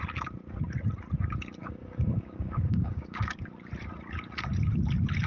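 Water sloshing and trickling around a small fishing boat, with a few light knocks.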